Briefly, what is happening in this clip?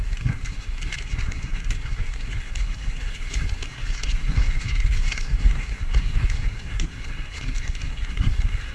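Bicycle rolling over a leaf-strewn gravel rail bed: tyre crunch and scattered clicks and rattles under steady wind rumble on the microphone.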